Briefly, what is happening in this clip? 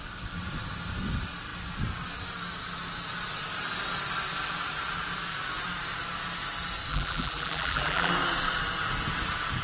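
JJRC H8D quadcopter's four propellers whirring in flight.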